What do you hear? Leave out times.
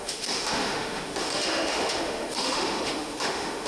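Tennis ball being hit with rackets and bouncing during a rally on an indoor court: a series of sharp hits that ring out in a large hall.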